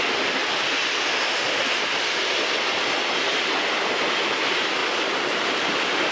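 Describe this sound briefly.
Steady, even rushing noise with no distinct sounds or breaks in it.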